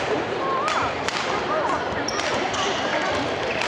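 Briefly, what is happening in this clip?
Badminton rally on a wooden gym floor: several sharp racket strikes on the shuttlecock and brief shoe squeaks, over continuous chatter from spectators.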